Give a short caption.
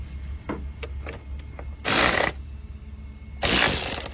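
Socket ratchet wrench clicking in quick runs as a 10 mm bolt is turned.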